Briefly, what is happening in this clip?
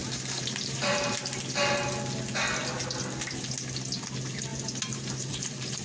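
Chunks of boiled pork frying in their own rendered fat in an aluminium wok on a gas stove, with a steady sizzle and a metal spoon stirring through the meat.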